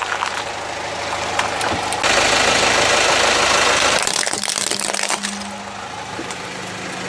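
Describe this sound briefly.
Car tyre rolling over toy vehicles and crushing them, with clusters of cracking and crunching several times, over the car's engine running at low speed.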